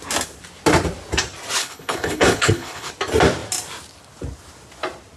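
A run of knocks and thuds from objects being handled and set down, loudest about two and a half and three and a half seconds in, followed by a few fainter ticks.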